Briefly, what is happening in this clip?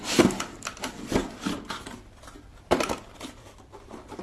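Cardboard boxes and packaging handled during a laptop unboxing.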